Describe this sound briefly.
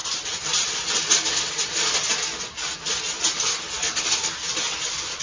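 Aluminum foil crinkling with irregular crackles as it is shaped and pressed down over the top of a cheesecake pan.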